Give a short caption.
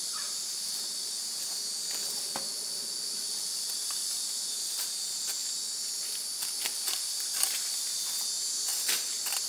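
Steady high-pitched chorus of insects, with low rustling from people moving through garden plants.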